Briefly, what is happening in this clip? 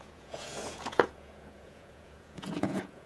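Scattered rustling and light knocks of objects being handled.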